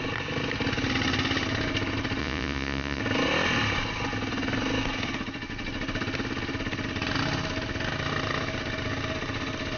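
Dirt bike engine running under load on rough ground, the revs rising briefly about three and a half seconds in, with a few sharp knocks and clicks from the bike over rocks.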